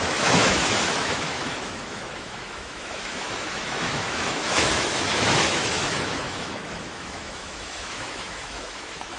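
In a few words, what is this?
waves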